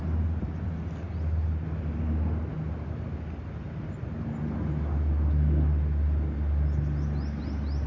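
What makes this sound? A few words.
turboprop aircraft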